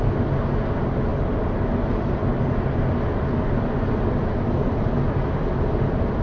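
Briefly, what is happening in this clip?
Steady low rumble of a car driving at city speed, heard from inside the cabin: tyre and engine noise with no changes in pace.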